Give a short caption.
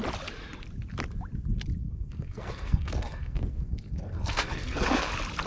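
Hooked redfish thrashing and splashing at the surface beside a fishing kayak.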